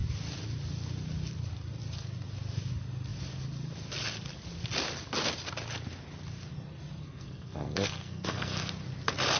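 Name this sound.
dry leaves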